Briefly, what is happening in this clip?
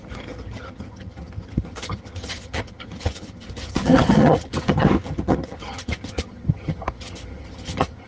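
Workbench handling noises from gluing an aluminium plate onto a plywood panel: hands rubbing and pressing on the metal sheet, with knocks and thumps as heavy weights are set down.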